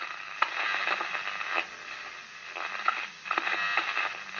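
Small speaker of an early-1970s germanium-transistor clock radio playing a radio broadcast, with a few scratchy crackles. Its volume control does not turn the sound down, a fault traced to a worn volume potentiometer.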